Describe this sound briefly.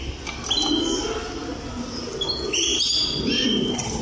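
Canaries chirping in a cage: many short high chirps and calls.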